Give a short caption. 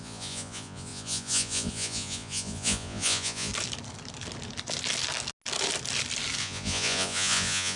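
Irregular crinkling and rustling of something being handled, with scattered sharp clicks.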